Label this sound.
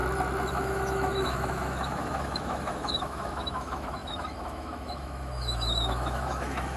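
bulldozer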